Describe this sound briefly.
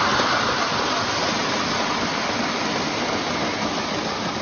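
O gauge tinplate model train running on three-rail tubular steel track, its wheels rolling steadily.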